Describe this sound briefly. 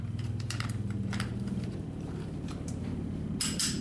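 Short bursts of tack welding from a wire-feed (MIG) welder.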